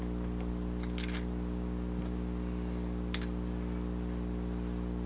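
Steady electrical hum, with a brief patter of soft handling clicks about a second in and one sharp click a little past three seconds.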